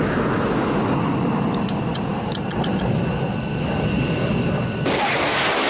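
Jet fighter engine noise, a steady rushing roar, during a low pass. It is louder for the first half-second and again from about four and a half seconds in. A few short, faint high-pitched ticks come between one and a half and two and a half seconds in.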